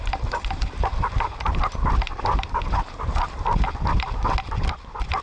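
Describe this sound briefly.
A dog panting hard as it runs, heard close up from a camera strapped to its back.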